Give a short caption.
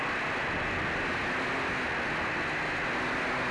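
Quadcopter's four DT750 brushless motors spinning 11x4.7 propellers in flight, picked up loud and close by a camera mounted on the frame: a continuous rushing buzz with a faint motor pitch drifting up and down.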